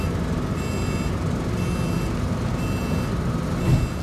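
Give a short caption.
Scania K94UB bus's 9-litre six-cylinder DC9 diesel engine running, heard from inside near the front.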